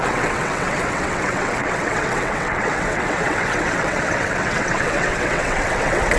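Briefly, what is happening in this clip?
Shallow, rocky creek running over stones and gravel.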